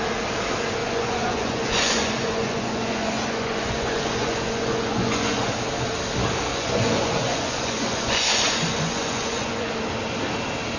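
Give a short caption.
Electric blow moulding machine running with a steady hum.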